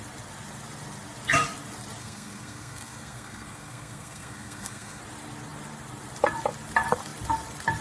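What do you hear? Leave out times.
Garlic and onion sautéing in oil in a nonstick frying pan, a steady sizzle.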